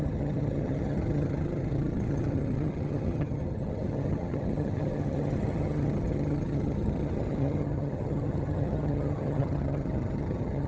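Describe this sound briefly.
Motorcycle engine running steadily under a continuous low rumble.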